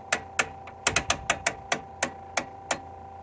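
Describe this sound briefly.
Rotary knob on a Tektronix 465 oscilloscope, its A and B TIME/DIV switch, being turned by hand through its detents.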